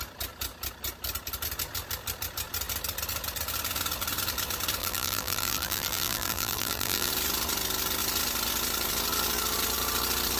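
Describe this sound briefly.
Kubota D722 three-cylinder diesel in runaway, stuck at wide-open throttle with the kill lever not stopping it, a fault the owner hopes is a stuck fuel rack.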